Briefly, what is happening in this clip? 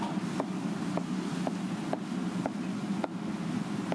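Cleaver chopping a peeled gourd on a wooden cutting board.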